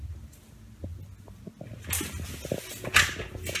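Shuffling footsteps and small knocks on a tile floor over a low steady hum, with two brief rustles in the second half.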